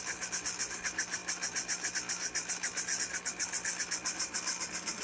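Black+Decker countertop blender motor running, blending a liquid oil-and-herb dressing, with a steady hum and a fast, even pulsing of about eight to nine beats a second.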